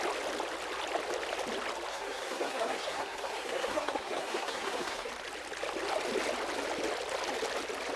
river Drava, Loka - legs and river